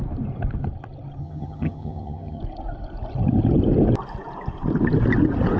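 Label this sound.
scuba bubbles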